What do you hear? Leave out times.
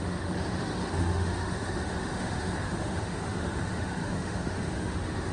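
Kubota DC-93 rice combine harvester running as it cuts rice: a steady, loud diesel engine drone mixed with the noise of the header and threshing machinery.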